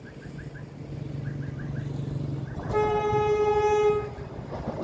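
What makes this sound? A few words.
train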